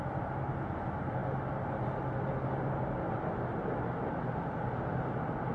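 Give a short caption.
Steady highway traffic: the continuous hiss and rumble of tyres and engines of cars and trucks passing, with a low drone underneath.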